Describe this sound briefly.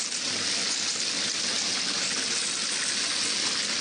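Garden hose spray nozzle jetting water into a plastic crate of live crayfish standing in water, a steady hiss and splatter as they are rinsed with fresh water.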